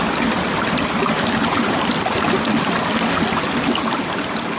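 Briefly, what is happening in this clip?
Running water of a stream, a steady rushing hiss with faint trickling ticks, slowly fading out.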